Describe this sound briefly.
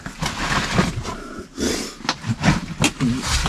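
A person breathing hard while clambering down under a boulder in a lava tube. Irregular scrapes and knocks of hands, clothing and gear against rough rock sound throughout.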